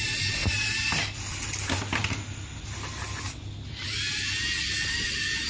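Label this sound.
robot motor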